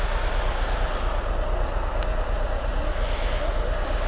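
Harley-Davidson Ultra Limited motorcycle's V-twin engine running steadily while riding, heard as a continuous low rumble with road noise.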